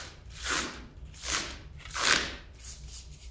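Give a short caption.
Plastic wrapping crinkling steadily as it is pulled off a twin-wall polycarbonate panel.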